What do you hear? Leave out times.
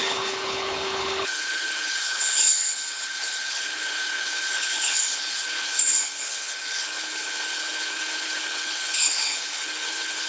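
Table saw starting up.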